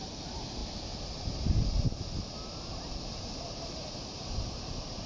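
Steady rushing of a waterfall. Wind buffets the microphone with low rumbles about one and a half seconds in and again near the end.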